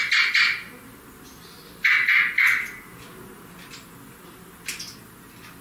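Eurasian blackbird calling: short, sharp calls, three in quick succession, then another run of three about two seconds later, and a fainter single call near the end.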